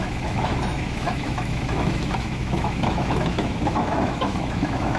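Heavy diesel engine idling steadily with a low, even hum, with scattered faint clicks and knocks over it.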